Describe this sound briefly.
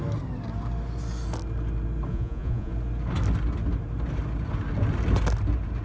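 Hydraulic excavator working: its diesel engine runs steadily under load while tones from the engine and hydraulics shift in pitch as the boom and bucket move.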